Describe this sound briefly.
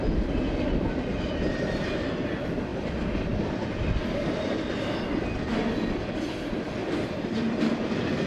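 Freight train cars rolling past, the wheels clicking over the rails in a steady clatter.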